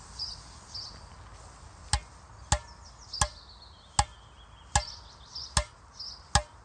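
Full bed of natural gut strings on a tennis racquet struck by hand seven times, one sharp tap about every three-quarters of a second starting about one and a half seconds in, each with a short ringing tone.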